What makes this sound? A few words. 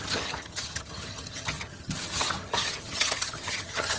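plastic bag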